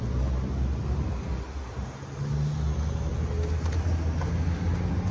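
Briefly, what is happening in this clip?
Racing cars pulling away one after another down the pit lane, engines revving and accelerating past in a steady stream of rising engine notes.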